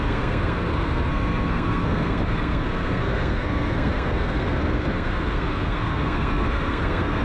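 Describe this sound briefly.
BMW K1600 GTL's inline-six engine running at a steady cruise, mixed with the rush of wind and road noise, heard from the rider's seat. The sound holds level with no gear changes or revving.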